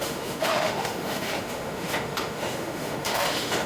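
A few light clicks and knocks, separate and roughly a second apart, from a metal air ratchet and socket being handled and fitted onto a nut.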